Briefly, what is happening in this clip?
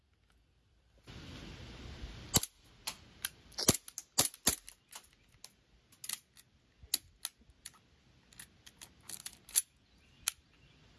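Green-gas blowback airsoft pistol, a Glock 18C, firing about twenty irregularly spaced single shots rather than full-auto bursts: the gun is failing to run on full auto.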